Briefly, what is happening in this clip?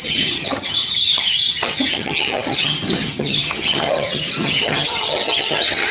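Chickens clucking over a dense, continuous chorus of short high chirps from many small birds.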